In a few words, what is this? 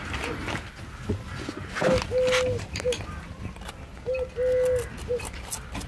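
bird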